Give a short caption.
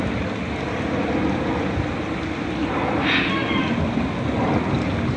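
Fast-flowing flash-flood water rushing through a residential street: a steady wash of noise, with wind buffeting the microphone.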